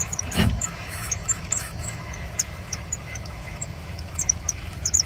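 Small birds chirping faintly: short, high chirps scattered irregularly throughout, over a low steady rumble, with a single knock about half a second in.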